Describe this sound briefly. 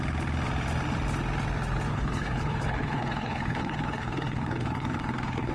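Single-cylinder diesel engine of a two-wheel power tiller running steadily with a rapid, even chug, under load as it hauls a trailer through deep mud.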